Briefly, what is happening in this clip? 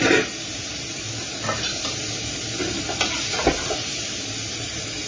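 Steak strips, onions and mushrooms sizzling steadily in a frying pan, with a few knocks of metal tongs against the pan and plate as the meat is lifted out.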